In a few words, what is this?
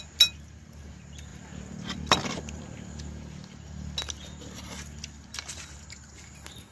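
kitchen knife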